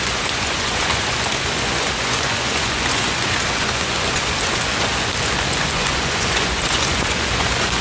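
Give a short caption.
Steady rain falling on forest foliage: an even hiss of rain with many sharp ticks of drops striking nearby leaves.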